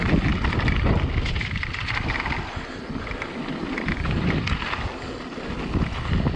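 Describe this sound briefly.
Mountain bike riding fast down a loose slate-gravel trail: tyres crunching over stones and the bike clattering over bumps.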